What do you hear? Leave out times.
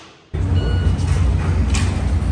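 Revolver shots echoing in an indoor range: a single shot.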